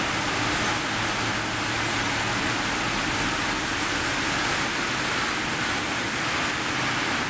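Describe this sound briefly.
Steady, loud machinery noise of an angle-steel section rolling mill running.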